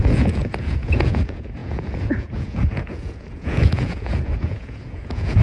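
Wind buffeting the microphone in a low rumble, with irregular soft thumps and rustling as the camera is knocked about.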